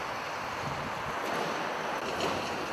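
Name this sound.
traffic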